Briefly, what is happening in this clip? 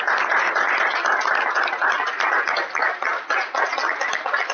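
A small crowd applauding.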